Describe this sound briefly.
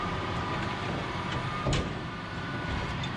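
Large vehicle engine running steadily.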